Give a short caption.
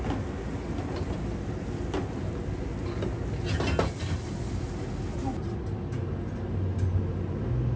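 Food sizzling in pans on a commercial gas range over a steady low rumble. Scattered clinks and scrapes of utensils on the pans are heard.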